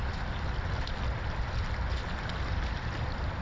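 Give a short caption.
Shallow creek water running and trickling over a debris dam.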